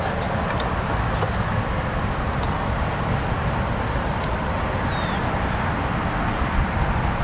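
Steady low rumble of traffic from a nearby highway, with a few faint taps and rustles as a cardboard box is opened.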